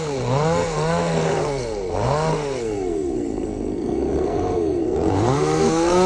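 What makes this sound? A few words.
engine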